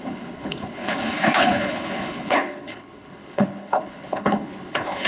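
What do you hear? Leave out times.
A metal baking tray scraping as it slides into a Breville toaster oven on the wire rack.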